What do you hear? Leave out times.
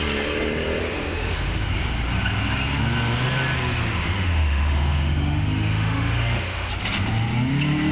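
Old FSO cars, Polski Fiat 125p saloons and pickup and a Polonez, driving past one after another with their engines revving up, the pitch climbing through the gears and dropping away as each car passes.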